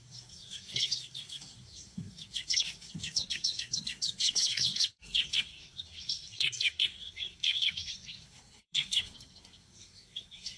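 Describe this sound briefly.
Bar-winged prinia (ciblek) singing.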